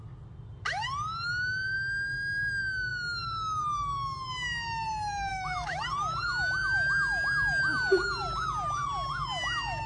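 Recorded police siren played on a phone's speaker. About a second in, a wail rises and then slowly falls. About six seconds in it rises again and switches to a fast yelp of roughly three warbles a second.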